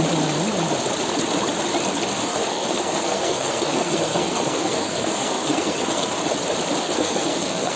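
Small stream of clear water flowing, a steady rushing and trickling.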